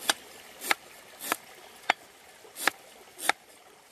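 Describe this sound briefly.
A large cleaver-like knife chopping lemongrass on a wooden chopping board.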